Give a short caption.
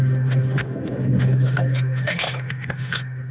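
Metal tools clinking and clattering as a hand rummages through a woven plastic sack, in a run of sharp clinks.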